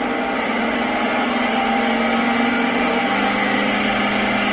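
Simulated truck engine sound from the Arduino-driven model truck's small speaker, running steadily with a thin, bass-less tone. Its note steps down slightly about three seconds in.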